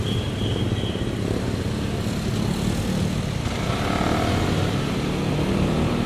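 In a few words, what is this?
motorcycle engine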